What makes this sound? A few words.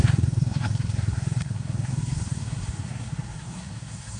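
vehicle engine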